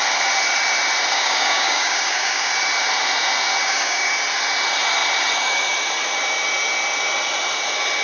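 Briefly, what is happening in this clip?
Hand-held hair dryer switching on and running steadily, blowing air to dry wet acrylic paint on a canvas board, with a steady high whine over the rush of air.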